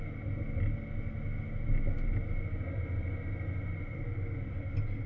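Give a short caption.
Wheel loader's diesel engine running steadily, heard from inside the cab as a low drone with a thin, steady high whine above it; the engine's level rises and falls a little as the machine works.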